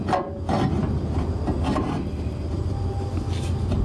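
Hand-made steel frame section clinking and scraping against the 1958 VW bus's frame as it is pushed into position by hand, with a few sharp metal knocks, most of them in the first second, over a steady low rumble.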